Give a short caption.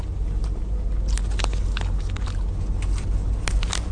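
A person chewing and biting food close to the microphone, with small crunches and wet mouth clicks.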